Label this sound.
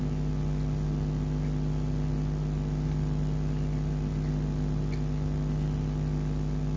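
machine hum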